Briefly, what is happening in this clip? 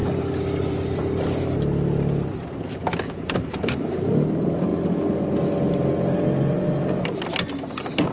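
Small outboard motor pushing an inflatable dinghy, running steadily.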